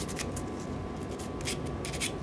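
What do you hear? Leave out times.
Sandpaper rubbed quickly back and forth over a small white-metal model part, a dry scratching that smooths down a mould seam line.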